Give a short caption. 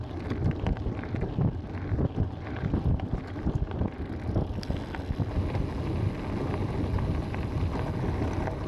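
Mountain bike rolling over a loose gravel and stone track, with many small knocks and rattles from the bike and wind buffeting the microphone.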